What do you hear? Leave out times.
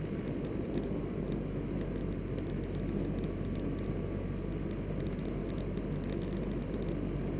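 Earthstar JT2 Thunder Gull ultralight's engine and propeller running steadily, with the rush of air over the airframe-mounted camera.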